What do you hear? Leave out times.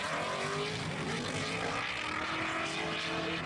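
Drift cars' engines revving hard, their pitch swooping up and down as the throttle is worked through the slides, over tyres squealing and skidding sideways. The sound jumps abruptly a few times between runs.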